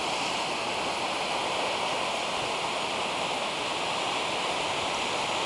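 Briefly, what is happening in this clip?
Ocean surf breaking on the rocks at the foot of a high sea cliff, heard from the clifftop as a steady rushing noise.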